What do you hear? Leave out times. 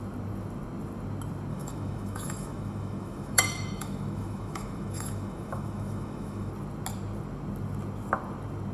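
Metal spoon stirring a shredded cabbage mixture in a glass mixing bowl: soft scraping, with four sharp ringing clinks of metal against glass.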